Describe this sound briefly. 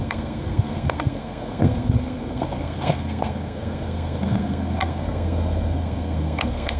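Scattered sharp clicks and light knocks from handling a Crosman 1377 pump air pistol.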